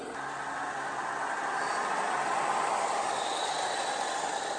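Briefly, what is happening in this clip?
Radio-controlled model fire trucks driving on an exhibition layout, giving a steady vehicle-like running noise with a loud hall ambience.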